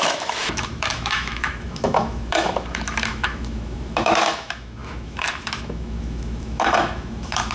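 Hard plastic toy food pieces clacking and knocking against each other and against a plastic toy basket as they are handled, a string of sharp clicks and clacks every half second to second or so.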